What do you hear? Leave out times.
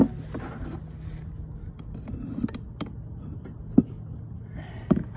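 Sharp metallic knocks and clinks as a steel rod works the ingot molds and a freshly cast copper ingot is knocked out of its mold onto a firebrick: about eight separate knocks.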